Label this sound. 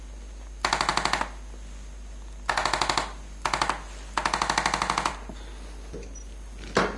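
adjusting instrument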